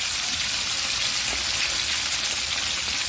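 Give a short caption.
Pieces of silver carp shallow-frying in hot oil in a wok, a steady sizzle with a couple of sharper pops.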